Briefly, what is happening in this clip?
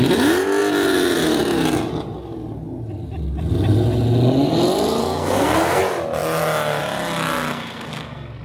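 A car engine idling with a steady low drone.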